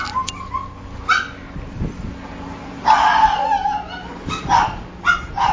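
Teacup poodle giving a string of short, high-pitched yips, with one longer whine about three seconds in.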